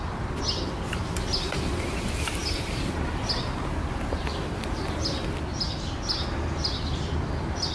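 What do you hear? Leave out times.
Small birds chirping in short repeated calls over a steady outdoor background hiss.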